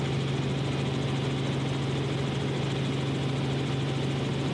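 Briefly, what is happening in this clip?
Aircraft engine drone heard inside the cabin in flight: a loud, steady hum with a constant low tone and an even rush of noise, unchanging throughout.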